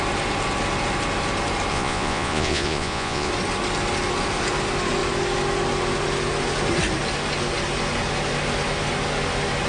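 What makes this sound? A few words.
concrete pump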